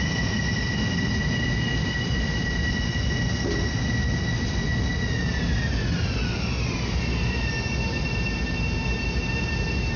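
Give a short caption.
Long Island Rail Road M7 electric multiple-unit train running on the tracks, a continuous rumble under a high two-note whine.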